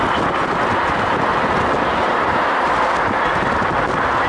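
Steady wind rushing over the microphone together with tyre and road noise from a car driving at highway speed.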